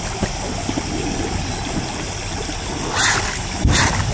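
Two short splashes of water near the end, as a hand reaches into the shallow water, the second with a low knock against the wooden hull; before them only a faint steady hiss.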